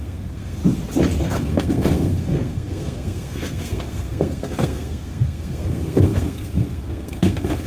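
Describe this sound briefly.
Handling of a cotton lunge line as it is fed through the metal rings of a miniature pony's harness surcingle: soft rustling of the line with scattered light clicks and clinks of the fittings.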